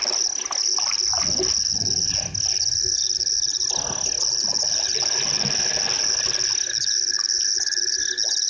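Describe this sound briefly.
Night chorus of frogs and insects at a waterhole: a steady, shrill, high-pitched drone with pulsed trilling calls repeating over it. Irregular rustling and crackling come and go, from an elephant bull moving through the dry grass at the water's edge.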